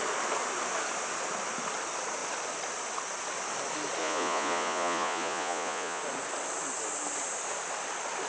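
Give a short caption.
Sea water washing steadily along the shore, with no separate strikes or breaks, over a steady high-pitched hiss.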